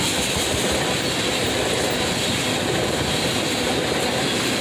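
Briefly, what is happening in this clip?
Freight train tank cars rolling past, their steel wheels on the rails making a steady, unbroken rolling noise.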